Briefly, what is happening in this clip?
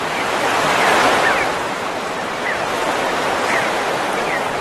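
Small waves washing up a sandy beach.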